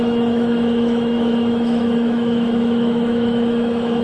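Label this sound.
hydraulic pump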